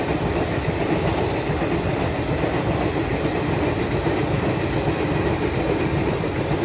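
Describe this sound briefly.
Indian Railways passenger train sounding its locomotive horn: a short note, a brief break.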